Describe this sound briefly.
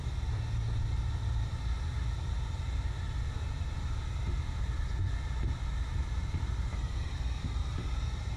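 Steady low rumble, like wind buffeting the microphone.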